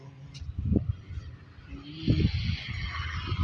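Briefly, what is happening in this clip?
A passing road vehicle.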